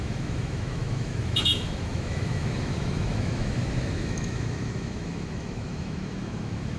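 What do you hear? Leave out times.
Sumitomo compact crawler excavator's diesel engine running steadily as the arm and bucket work, with a few sharp knocks.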